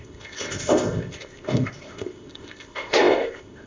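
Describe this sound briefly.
A dog crunching small treats found on a kennel floor, among scattered soft clicks and a brief rustling noise.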